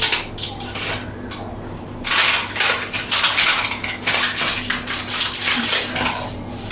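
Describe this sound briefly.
Plastic spatula scraping and prying a baked pizza off the baking paper on a baking tray, in repeated irregular scrapes; the pizza has stuck to the paper.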